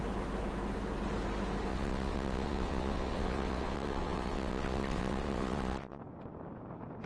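Large truck driving on a wet road, heard from inside the cab: a steady engine drone with a constant low hum and road noise. About six seconds in it cuts off abruptly, and a quieter wind noise with scattered small ticks follows.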